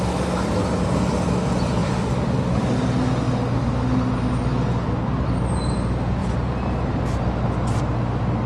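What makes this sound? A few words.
traffic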